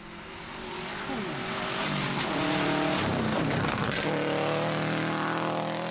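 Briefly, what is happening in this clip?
Rally cars passing at speed on a gravel stage, one after another.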